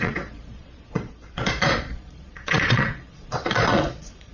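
Caramel-coated fruit on wooden skewers being set down and shifted on a ceramic plate: about five sharp clinks and knocks against the plate, roughly a second apart.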